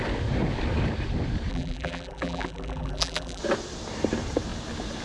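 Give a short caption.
Mountain bike ridden fast along a dirt trail.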